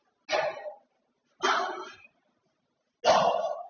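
A dog barking three times, loud and about a second apart.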